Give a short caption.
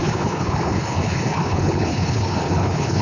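A Boeing 737-800's CFM56-7B jet engines run with a high whine as the airliner moves past at close range.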